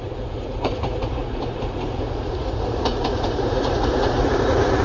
ERM fieldwork -lone engine passing
a single engine passes on its way to the mine
Ida-Virumaa, Estonia